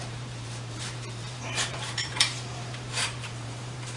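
Steel magazine tube of a Winchester 1886 lever-action rifle being worked out from under the barrel: a few faint metal scrapes and one sharp clink about two and a half seconds in, over a steady low hum.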